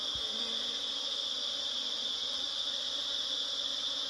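A steady, high-pitched insect chorus drones without a break.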